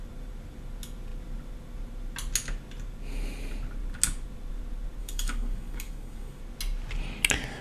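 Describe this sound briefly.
Computer mouse clicks and keyboard key presses, scattered and irregular, with a few short soft hisses between them.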